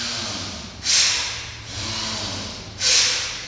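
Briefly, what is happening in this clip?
A person doing bhastrika pranayama (bellows breath): forceful breathing through the nose in a steady rhythm.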